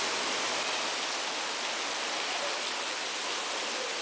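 Water falling and splashing steadily into a hot spring pool, a continuous even rush.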